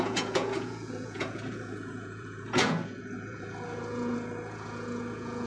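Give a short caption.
E120B hydraulic excavator's diesel engine running steadily while it digs.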